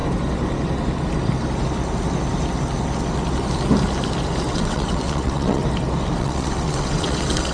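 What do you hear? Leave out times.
Diesel fuel running from a pump nozzle into a truck's aluminium fuel tank: a steady rushing over a low rumble.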